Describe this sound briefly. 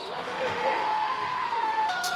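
Basketball game play in a gym: the ball bouncing on the hardwood floor.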